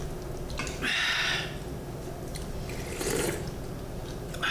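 A person slurping soup from a spoon: two short slurps, one about a second in and another near the end.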